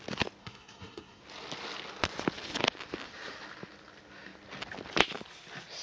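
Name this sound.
cat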